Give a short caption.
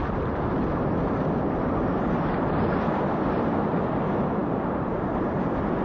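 Loud, steady rush of whitewater rapids around an inflatable raft, with spray splashing over the raft-mounted camera.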